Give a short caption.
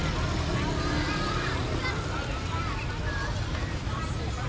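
Busy street-market ambience: background chatter from passers-by and vendors over a steady low rumble of passing traffic and motorbike engines.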